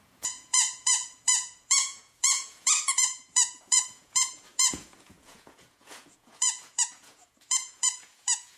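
Rapid run of short, high squeaks, all at the same pitch, about three a second, pausing for about a second around four and a half seconds in and then resuming, as ferrets play.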